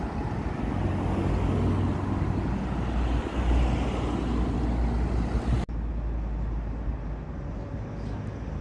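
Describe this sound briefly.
Street traffic with a tram running in on its rails, a modern low-floor tram first.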